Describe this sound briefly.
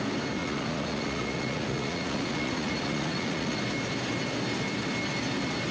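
Ship's engine room with its diesel engines running: a loud, steady mechanical din of humming and rattling, with a faint high whistle held throughout.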